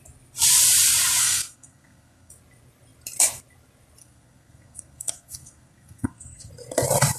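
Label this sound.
connector click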